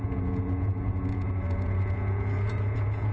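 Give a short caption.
Porsche 911 GT3 RS flat-six engine heard from inside the cabin at speed on a race track. Its pitch keeps rising and falling as the car accelerates and changes gear. A steady low rumble of road and wind noise runs underneath.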